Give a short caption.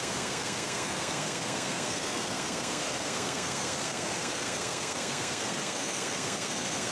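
Steady, unbroken rushing of running water, even in level throughout.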